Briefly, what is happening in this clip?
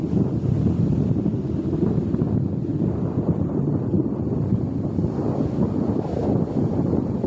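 Wind buffeting the microphone over the steady rush of breaking surf, loud and unbroken.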